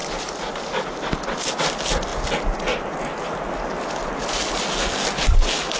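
A dog panting and moving over a granite boulder close by, its paws scuffing and clicking lightly on the rock. A double low thump about five seconds in is the loudest sound.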